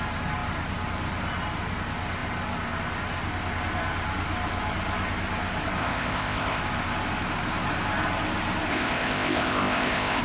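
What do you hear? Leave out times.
Steady, loud mechanical drone: a low hum with several steady tones above it, like a motor running without a break.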